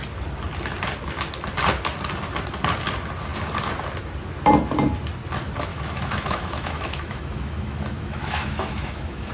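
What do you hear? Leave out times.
Small packets being torn open and crinkled by hand, with scattered clicks and light knocks against a ceramic bowl.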